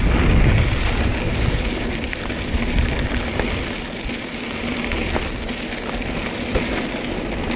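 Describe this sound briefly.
Mountain bike rolling along a dirt trail: a steady crackle of tyres on dirt and gravel.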